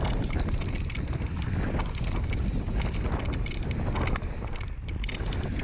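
Mountain bike descending a bumpy dirt trail at speed: wind buffeting the microphone over the rumble of knobby tyres and the rattle of the bike's chain and parts over bumps.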